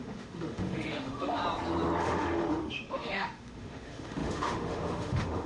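Indistinct voices of several people talking at once, with a few knocks and handling noises.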